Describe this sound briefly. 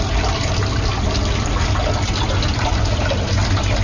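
Steady running water, an even rushing with no distinct events.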